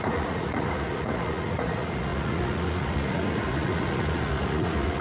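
Hammer taps: four sharp knocks about half a second apart in the first two seconds, then they stop. A steady background rumble continues under them.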